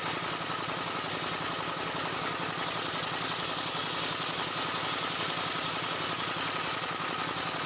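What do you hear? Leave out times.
Homemade belt-driven bench circular saw with a 24-inch blade running steadily.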